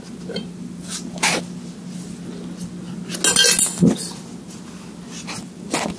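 Metal clinks and taps as a turbocharger assembly with its T4 mount and bolts is handled and turned by hand, with a short loud clatter of metal on metal about three and a half seconds in. A faint steady low hum runs underneath.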